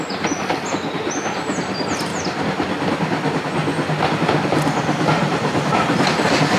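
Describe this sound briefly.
Ex-Port Talbot 0-6-0 saddle-tank steam locomotive No. 813 hauling a train of vintage coaches past. Its exhaust and the clickety-clack of the wheels grow steadily louder to a peak.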